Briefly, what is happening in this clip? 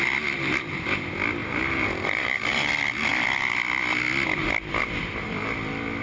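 Racing quad (ATV) engine at full throttle, heard onboard, revving up and dropping back again and again as it accelerates and shifts, over a steady rush of wind and dirt noise.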